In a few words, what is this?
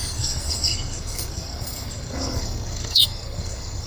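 seed-finch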